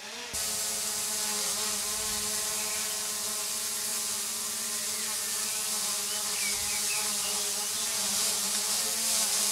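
DJI Mini 3 Pro drone hovering about ten metres up: a faint, steady propeller hum with several held tones.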